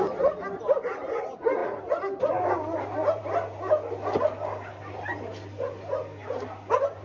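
Many dogs barking and yelping together in a dense chorus of short, high calls, several a second. A steady low machine hum comes in about two and a half seconds in.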